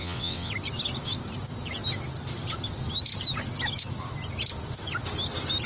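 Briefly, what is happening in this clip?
Four-day-old king quail chicks peeping: a long run of many short, high-pitched chirps.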